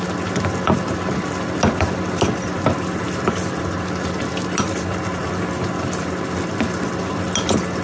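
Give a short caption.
Scattered clicks and taps over a steady low hum.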